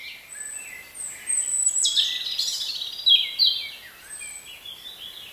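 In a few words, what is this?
songbird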